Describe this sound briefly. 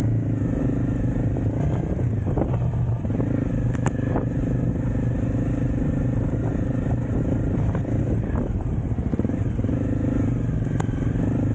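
Motorcycle engine running steadily while riding off road, its note dipping briefly and picking up again a few times.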